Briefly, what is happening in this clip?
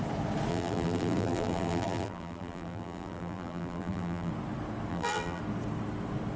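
Steady hum of idling cars and road traffic.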